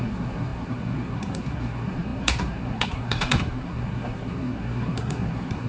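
Computer keyboard typing: a handful of keystrokes in short, irregular clusters as a number is entered, over a steady low hum.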